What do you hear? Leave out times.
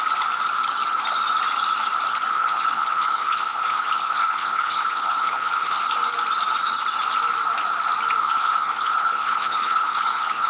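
Water from a two-tier garden fountain trickling and splashing steadily from the upper bowl into the lower basin.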